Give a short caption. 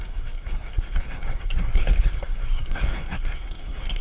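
Mountain bike riding down a rocky dirt singletrack: tyres crunching over gravel and stones and the bike rattling with frequent sharp knocks, over a low rumble of wind on the camera microphone.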